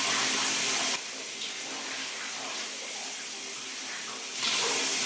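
Water from an overhead rainfall shower head pouring and splashing in a steady hiss. It drops to a quieter level about a second in and comes back up sharply near the end.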